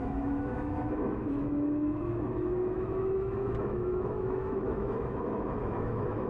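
Toei 6300 series subway train's Hitachi GTO-VVVF inverter and traction motors whining as the train accelerates. Several tones climb steadily in pitch, jumping to a new step now and then, over the running rumble of the car on the rails.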